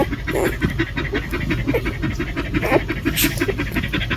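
Collie bitch panting fast and steadily, faint, while her week-old puppies nurse at her belly.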